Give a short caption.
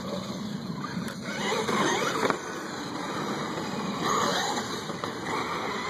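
Brushless electric motor of a Traxxas E-Maxx RC monster truck running, its whine rising and falling several times with the throttle as the truck drives over pavement and grass.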